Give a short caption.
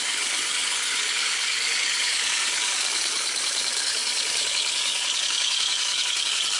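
3D-printed PLA wobbler (oscillating-cylinder) model air engine running fast on about 3 or 4 pounds of compressed air: a steady rapid clatter with the hiss of its exhaust.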